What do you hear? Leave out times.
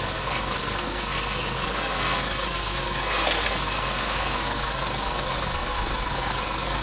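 Safari vehicle's engine idling steadily, with a few short hissing bursts.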